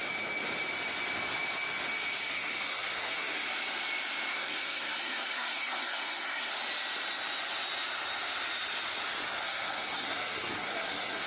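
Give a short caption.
Boeing 747-400's four turbofan engines spooling up to take-off thrust.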